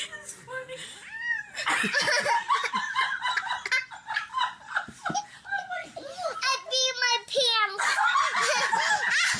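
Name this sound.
child laughter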